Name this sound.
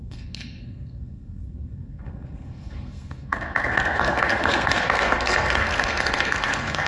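audience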